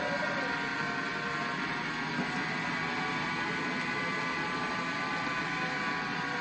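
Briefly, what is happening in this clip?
Michelangelo electric meat grinder running steadily, its motor giving a whine of several steady tones over a hum. The pitch dips and recovers slightly as it forces cooked split peas through the mincing plate.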